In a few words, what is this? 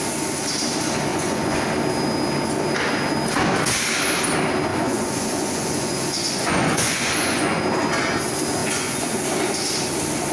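forging press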